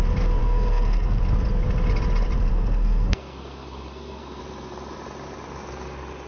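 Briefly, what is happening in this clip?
Bobcat T650 compact track loader's diesel engine running under work, heard from inside the open-mesh cab, its pitch rising and falling as the machine drives and moves the loaded bucket.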